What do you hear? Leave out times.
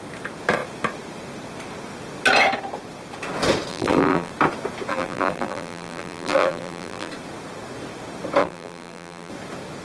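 Scattered clicks and knocks of kitchen utensils and containers being handled and set down, irregular.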